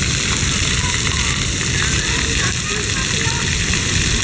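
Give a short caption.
Splash-pad fountain jets spraying and splattering onto wet pavement, a steady hiss.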